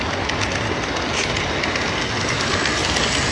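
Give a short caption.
HO scale model freight train of steel coil cars rolling along the layout track: a steady running rumble of small wheels on the rails.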